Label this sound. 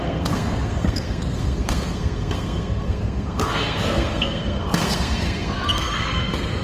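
badminton racket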